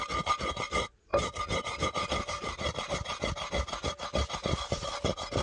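Wooden pestle grinding dried whole red chillies and salt in a mortar: a fast run of crunching, scraping strokes, several a second, as the chillies are crushed to a coarse powder. There is a brief break about a second in.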